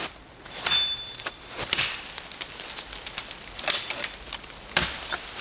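A machete chopping through small branches and brush: several sharp chops spread out over a few seconds, with twigs and leaves crackling between them.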